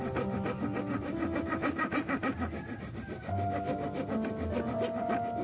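Hacksaw blade, held in the hand without a frame, sawing back and forth across a wooden branch clamped in a bench vise, the teeth rubbing through the wood stroke after stroke.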